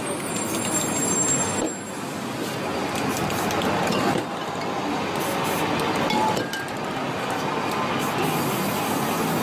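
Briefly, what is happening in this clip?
Aerosol spray-paint can hissing, with a handful of sharp clicks, over steady city street traffic noise.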